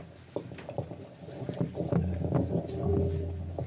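Microphone handling noise: scattered knocks and thumps with a low rumble, heaviest in the second half.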